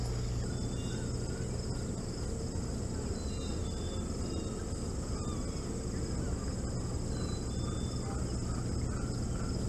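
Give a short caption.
Late-summer insect chorus.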